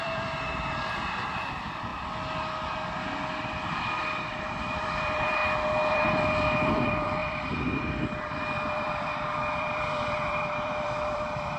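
Turbofan engines of an Embraer regional jet rolling along the runway, giving a steady whine over a low rumble. The rumble swells about halfway through.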